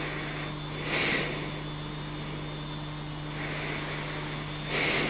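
Steady low electrical hum, with two soft breaths from a man lying in bed, one about a second in and one near the end.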